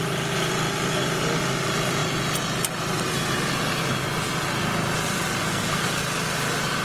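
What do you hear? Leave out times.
A motor running steadily, with an engine-like drone and hum that does not change.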